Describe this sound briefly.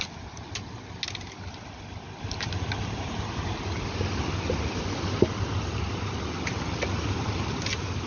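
Water pouring over a river check dam and rushing among the rocks below it: a steady rushing noise, with a few sharp clicks and knocks scattered through it.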